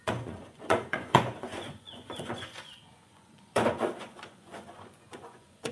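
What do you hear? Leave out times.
Irregular plastic clicks, knocks and rattles of an LCD TV's back cover, screws and stand being handled and fitted.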